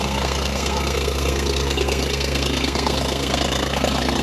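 Mahindra 265 DI XP Plus tractor's three-cylinder diesel engine running steadily as the tractor drives up close.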